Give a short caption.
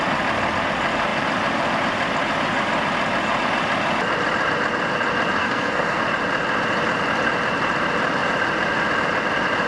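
Volvo heavy wrecker's diesel engine running steadily.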